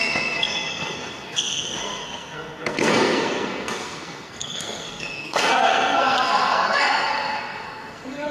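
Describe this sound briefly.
Badminton rally.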